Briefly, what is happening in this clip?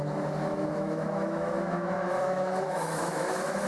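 Ferrari FXX K and 599XX V12 engines running at low revs as the cars roll slowly past one after another.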